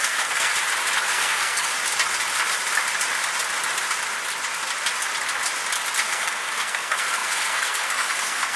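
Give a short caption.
Pea-sized hail and heavy rain falling, a dense steady hiss peppered with many small, sharp ticks of hailstones striking.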